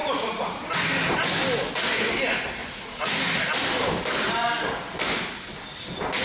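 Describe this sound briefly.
Boxing gloves striking focus mitts in quick, irregular flurries of thuds and slaps, with short pauses between combinations.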